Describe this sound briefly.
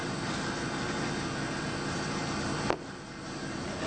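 Clear plastic blister packaging handled, crinkling, with a few sharp clicks as it is worked loose, over a steady background hum.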